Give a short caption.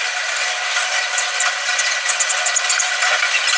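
Soft scratching and clicking of pet cockatiels moving about in a wire cage, one picking at a plastic food dish.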